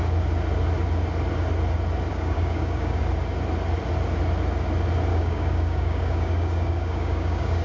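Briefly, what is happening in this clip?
DF200 diesel-electric locomotive's diesel engine running steadily, heard from inside its driving cab as a loud, even, low hum.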